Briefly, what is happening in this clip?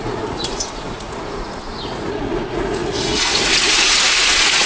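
Diced lamb sizzling in hot rendered fat on a large steel frying disc.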